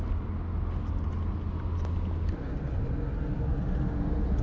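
Traffic on the road alongside and the ride itself give a steady low rumble of road noise. A faint steady hum joins about three seconds in.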